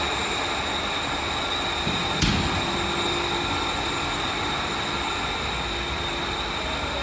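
Steady running noise of a 5-gallon barrel filling line, with a high whine over a low hum. About two seconds in comes one sharp bang, the machine's glass guard door being shut.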